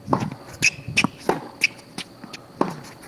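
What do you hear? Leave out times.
Tennis ball being bounced and struck on a hard court: sharp knocks of racket hits and ball bounces, irregularly spaced through a rally. A faint steady high tone runs underneath.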